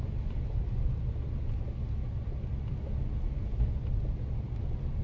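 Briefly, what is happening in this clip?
Steady low rumble of a car's engine and tyres on a wet road, heard from inside the cabin while driving in rain, with a few faint ticks.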